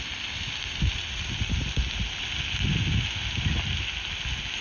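Smashed potatoes frying on a hot flat-top griddle over a charcoal fire: a steady high sizzle, with a few low thumps and rumbles about a second in and around three seconds in.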